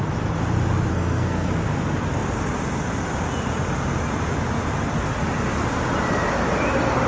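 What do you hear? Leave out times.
Freight trains approaching on an electrified main line, heard as a steady rumble and hum.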